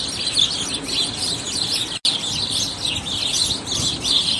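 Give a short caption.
Continuous high-pitched chirping and twittering of small birds, many quick chirps overlapping without a break.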